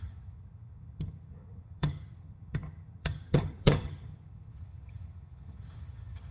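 A series of sharp knocks and clicks from handling a vintage Canon Dial 35 camera, about seven over four seconds, the last two the loudest, as the opened camera is put down on a cutting mat.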